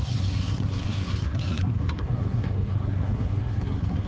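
Fishing boat's motor running steadily at a low drone, with a hiss for the first couple of seconds.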